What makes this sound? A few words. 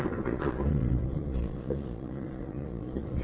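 scratch-off ticket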